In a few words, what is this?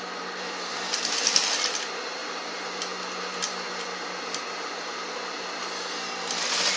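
sewing machine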